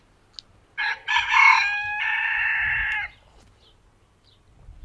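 A rooster crowing once, starting about a second in and lasting a little over two seconds.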